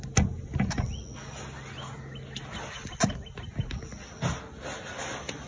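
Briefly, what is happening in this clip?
Handling noise from a phone being positioned on a windowsill.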